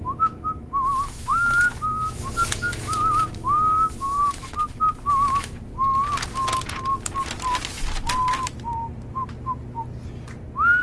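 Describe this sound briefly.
A man whistling a lilting tune in short gliding notes.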